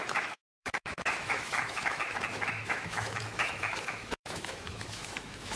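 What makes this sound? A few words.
applause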